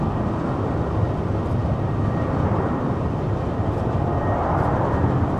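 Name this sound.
jet airliner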